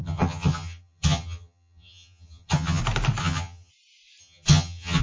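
Typing on a computer keyboard, in about four short runs of rapid keystrokes with brief pauses between.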